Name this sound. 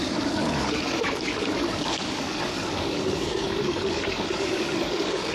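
running water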